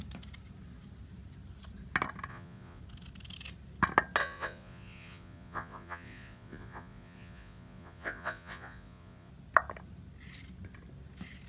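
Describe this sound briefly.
Kitchen knife cutting raw potatoes into fries over a stainless steel bowl: irregular sharp clicks and taps as the blade knocks the bowl and cut pieces drop in.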